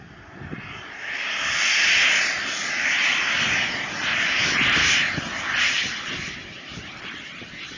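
Radio-controlled model airplane's engine running at high power on its takeoff run, a loud rushing whine that surges several times, about a second apart, and then fades away over the last few seconds.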